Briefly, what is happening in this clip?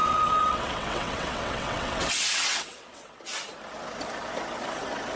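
Volvo semi-tractor's diesel engine running while it backs under a trailer.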